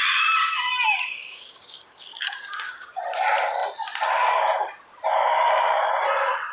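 Black Australorp × Silver Laced Wyandotte cross rooster crowing. After a short raspy call at the start, a harsh crow comes in the second half: two short notes and then one long drawn-out note.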